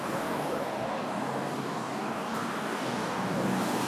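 Road traffic: cars driving past on a multi-lane street, a steady rush of tyre and engine noise that swells slightly near the end as a car passes close by.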